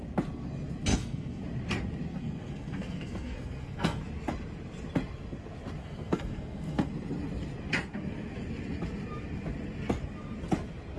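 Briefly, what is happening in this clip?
Passenger coaches rolling past on jointed track.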